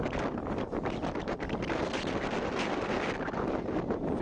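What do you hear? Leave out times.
Strong wind blowing against a phone microphone, loud and continuous, rising and falling in gusts.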